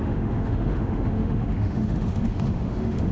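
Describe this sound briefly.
Car engine and tyre noise heard from inside the cabin while driving at speed, with a few light knocks.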